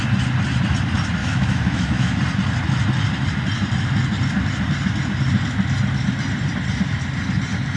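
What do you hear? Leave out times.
Diesel-hauled freight train running past.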